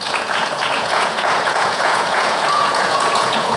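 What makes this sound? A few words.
applause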